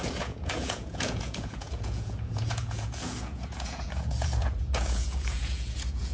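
Scattered light clicks and taps over a low steady hum that comes in about two seconds in.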